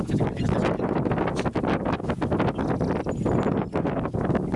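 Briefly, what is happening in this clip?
Wind buffeting the microphone outdoors: a loud, uneven rumble with a constant crackle.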